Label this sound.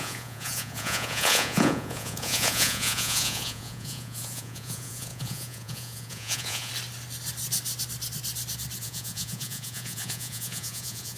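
wiping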